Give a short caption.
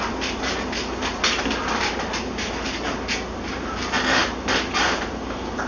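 Metal cutlery scraping and clicking against a plate and a plastic tub while a fruit topping is spooned out and spread on toast.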